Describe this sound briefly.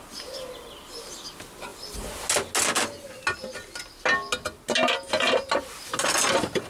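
Metal-on-metal clicks and clinks of tooling being handled and fitted on a Myford ML7 lathe headstock as the boring head is set on its drawbar.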